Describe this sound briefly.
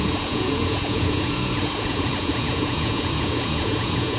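Hobby FDM 3D printer running a print: its stepper motors give short, clipped whining tones at a few pitches as the print head moves in small steps, over a steady whir.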